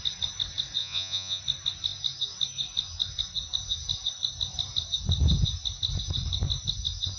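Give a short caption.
Steady chorus of insects, a high-pitched trill pulsing rapidly and evenly.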